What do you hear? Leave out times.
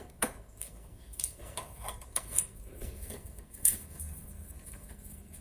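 Scattered small clicks and taps of a number plate and its fixings being handled and fitted to a scooter's rear plate bracket.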